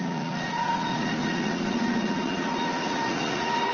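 Walk-behind floor sander running as it sands a maple hardwood floor: a steady, loud motor hum with a high whine over it, dipping briefly near the end.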